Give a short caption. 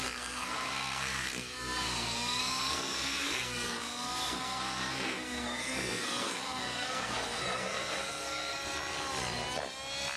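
Align T-Rex 700 Nitro radio-controlled helicopter's glow engine and rotor running hard through 3D aerobatics. Its whine swoops down and back up in pitch again and again as the manoeuvres load and unload the rotor.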